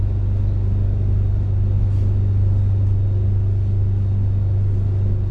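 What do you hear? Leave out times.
A loud, steady low electrical hum over a hiss, holding one pitch without change.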